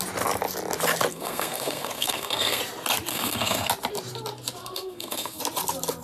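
Packaging of a new webcam being opened by hand: crinkling and tearing with scattered sharp clicks and snaps, and a longer tearing sound near the end.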